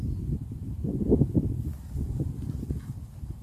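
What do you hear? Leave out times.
Wind buffeting the phone's microphone as an uneven low rumble, with faint bird chirps now and then.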